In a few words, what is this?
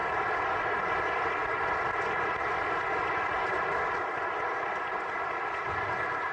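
hum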